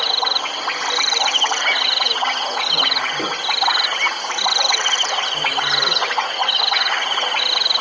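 A chorus of frogs calling at a waterhole: two high, pulsed trills alternate steadily, each coming back a little faster than once a second, over scattered short chirps and clicks.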